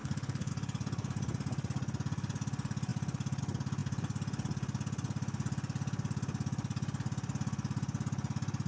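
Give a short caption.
Boat engine running steadily at a constant speed: a loud, even drone that carries the boat along.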